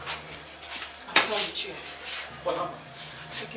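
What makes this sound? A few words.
speech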